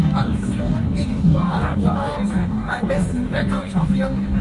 11.10.2008 13:40 Demonatration gegen Vorratsdatenspeicherung und Überwachungsstaat
demonstration against governmental data storage and surveillance
Berlin, Germany, 11 October 2008